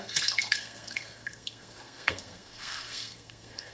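Wet potato slices being lifted out of a pot of water, with water dripping off them and small scattered ticks and splashes as the slices are handled.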